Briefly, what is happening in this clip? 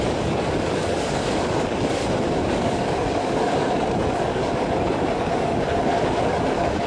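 Passenger train carriage running at speed, heard from a carriage window: a steady rumble of wheels on rails, with scattered clicks over the rail joints and a faint steady whine at times.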